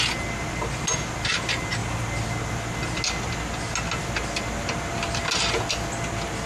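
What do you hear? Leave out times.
Scattered small metallic clicks and clinks of 5/16-inch bolts and nuts being handled and fitted into a steel mower-deck mount bracket.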